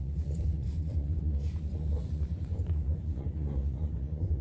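Steady low rumble of an ES2G Lastochka electric multiple-unit train running at speed, heard inside the passenger car, with a few faint clicks from the running gear.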